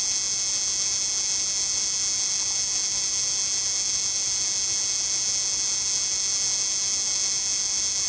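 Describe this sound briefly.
Steady faint hiss with a constant electrical hum and whine: the background noise of a webcam microphone in a quiet room, unchanging throughout.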